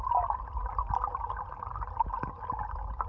Utena, Lithuania, streamlet in a swamp
swampy place you can reach only in winter. small streamlet, hydrophone recording.
4 December 2021, 16:10